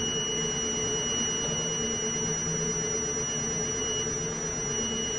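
A 3M carbon monoxide monitor's audible alarm sounds as one continuous high-pitched tone. It is tripped because the 95 ppm calibration gas holds the reading far above the 10 ppm alarm setpoint.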